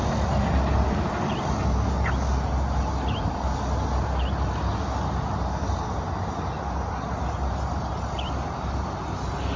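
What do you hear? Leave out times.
Outdoor pond-side ambience.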